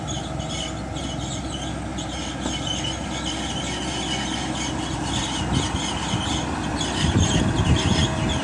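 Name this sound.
bulldozer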